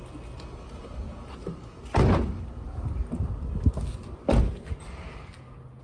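Car doors being shut: two loud slams about two seconds apart, with a few lighter knocks between them.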